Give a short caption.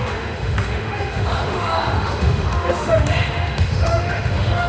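Volleyball match in a reverberant gym: the ball bouncing on the floor and being struck, with indistinct players' and spectators' voices.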